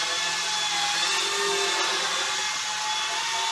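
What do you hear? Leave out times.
Small Modster BO-105 RC helicopter in flight: a steady whirring whine from its motor and rotors, with a pitch that wavers gently up and down. The rotor has fixed-pitch blades, so the helicopter climbs and sinks by changing rotor speed alone.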